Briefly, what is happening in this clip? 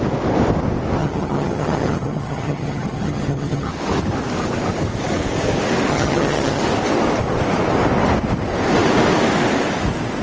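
Ocean surf breaking and washing up the beach, a continuous rushing that swells louder with each set of waves, with wind buffeting the microphone.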